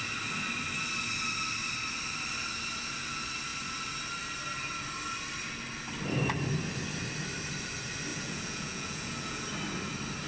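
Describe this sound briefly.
Steady hum and whine of running machinery, several steady tones over a low rumble.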